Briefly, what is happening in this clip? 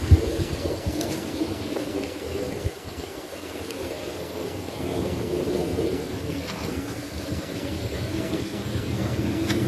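Shallow creek water running over rocks, with gusts of wind buffeting the microphone.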